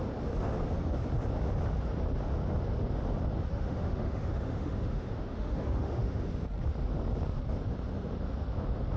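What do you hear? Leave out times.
Wind buffeting the microphone: a loud, uneven low rumble that swells and eases without a break.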